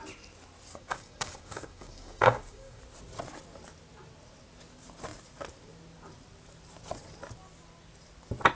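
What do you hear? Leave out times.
Tarot and oracle cards being handled and laid down on a table: scattered soft taps, flicks and slides of card on card and on the tabletop.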